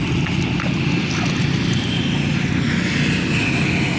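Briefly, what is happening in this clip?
Steady low wind rumble on the microphone, with a few faint clicks.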